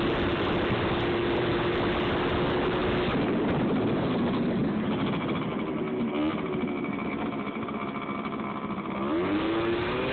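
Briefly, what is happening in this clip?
Skateboard wheels rolling fast over asphalt, a loud steady rumble, joined by a motor-like tone that rises and falls in pitch several times.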